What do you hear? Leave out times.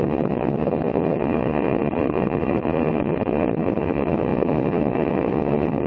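Wind rushing over the microphone of an electric bicycle ridden at its top speed, with a steady high whine from its Bafang BBS02 mid-drive motor underneath.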